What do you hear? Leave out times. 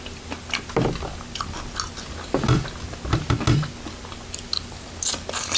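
Close-miked eating of crispy fried chicken wings.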